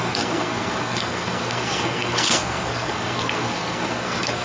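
Close-up mouth sounds of people eating spicy instant noodles: soft chewing and small clicks, with one short, loud slurp of noodles about two seconds in. A faint low hum runs underneath.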